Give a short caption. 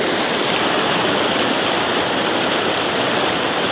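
Flowing water rushing steadily with a continuous, even hiss.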